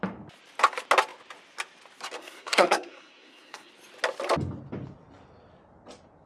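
Metal shovel blade scraping across the steel bed of a lawn-tractor dump cart, scooping up damp shredded-cardboard worm bedding, in several separate scrapes with short pauses between them.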